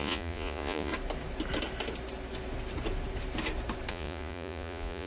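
Irregular small clicks and scrapes of fingers working a small retaining clip onto the metal linkage of an Admiral suitcase record player's changer mechanism, as the clip is pushed at without yet snapping home.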